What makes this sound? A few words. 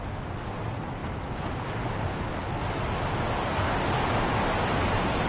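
foghorn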